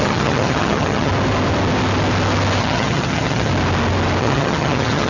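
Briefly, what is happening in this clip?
Heavy diesel trucks pulling low-loader trailers pass in a convoy on a highway: a loud, steady low engine drone with tyre and road noise.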